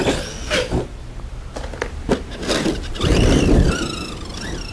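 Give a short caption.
Electric motor and drivetrain of a Redcat Landslide RC monster truck on a 4S battery, whining up and falling away in several short bursts of throttle.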